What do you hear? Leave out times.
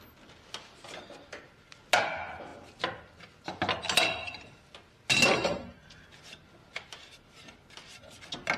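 Scattered sharp knocks and clanks of hand tools and engine parts being handled and set down.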